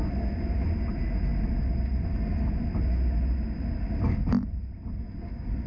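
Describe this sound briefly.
Streetcar running along its rails, heard from inside the car.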